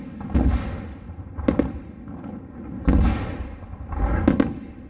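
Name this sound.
fireworks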